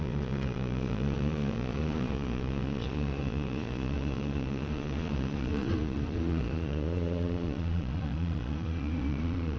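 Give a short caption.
Motorcycle ride in traffic close behind a Ferrari 488 GTB with a Capristo exhaust: a steady engine drone.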